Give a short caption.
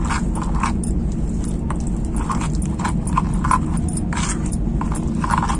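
A metal utensil stirring thick, wet yogurt-and-flour batter in a ceramic bowl.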